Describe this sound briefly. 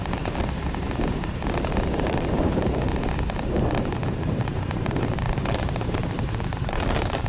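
Riding noise on a moving Honda Revo motorcycle: wind rushing over the microphone over the engine and passing traffic, with a few brief buffets.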